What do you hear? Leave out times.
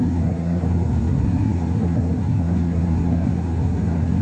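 Heavy truck's diesel engine running steadily at cruising speed: a constant low drone with road noise underneath.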